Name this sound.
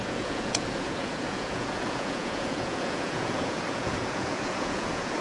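stream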